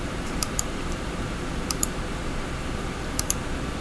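A few faint computer mouse clicks, some in quick pairs, over a low steady room hum, as CAD menu commands are selected.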